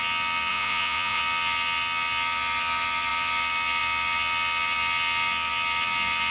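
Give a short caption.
Harbor Freight rotary tool spinning a small abrasive polishing wheel against a gold grill to polish out scratches.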